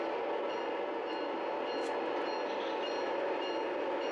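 Lionel Polar Express Acela O gauge model train running at speed past the camera, its wheels giving a steady rolling rumble on the track with a faint thin high whine over it.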